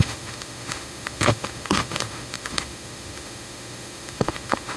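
Dry bark-mulch substrate crunching and rustling in scattered bursts as a tegu moves and digs through it, with a few sharp knocks; the loudest knock comes about four and a half seconds in.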